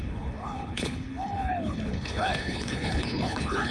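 One sharp crack about a second in, a softball bat striking the ball, with people's voices calling around it.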